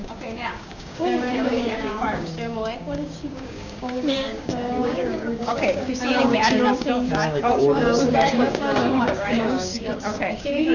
neoscenes: book sale at school
MO, USA, 25 February 2010